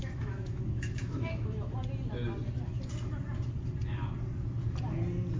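Indistinct voices of people talking at nearby tables over a steady low hum, with a few light clicks.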